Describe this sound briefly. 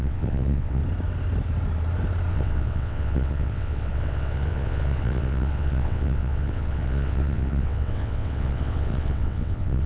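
Husqvarna Norden 901 adventure motorcycle's parallel-twin engine running at low speed with a steady low note that rises and falls slightly, on a rough dirt trail, with frequent short knocks and rattles.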